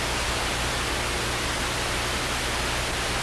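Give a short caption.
Steady hiss of recording noise with a low hum underneath, unchanging throughout: the noise floor of an old videotape recording with no program sound.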